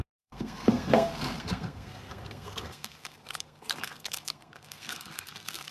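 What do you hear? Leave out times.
A cat biting and chewing a small crinkly plastic toy held in its paws, making irregular crinkling and crackling.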